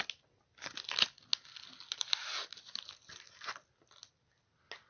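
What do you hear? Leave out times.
A chocolate bar's wrapper being torn open and crinkled by hand.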